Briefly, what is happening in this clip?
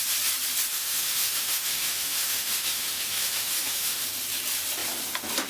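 Sliced pork and onion sizzling steadily in a frying pan as they are stir-fried with long cooking chopsticks, with a few sharp knocks of the chopsticks against the pan.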